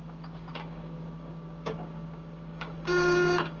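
A few faint clicks over a low steady hum, then a single half-second buzz from a ship's internal telephone near the end, calling through to the captain.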